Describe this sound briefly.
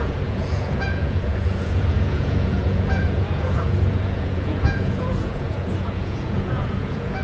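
Geese honking faintly and repeatedly over the low murmur and hum of an outdoor crowd.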